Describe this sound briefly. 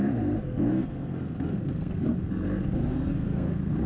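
Dirt bike engine revving hard, its pitch rising and falling again and again as the throttle opens and closes.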